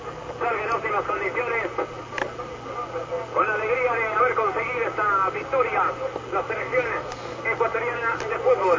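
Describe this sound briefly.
Speech over a narrow, telephone-quality remote broadcast line, thin and muffled, running on with short pauses.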